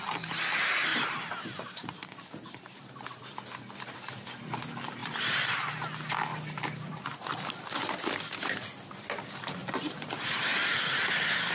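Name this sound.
heat gun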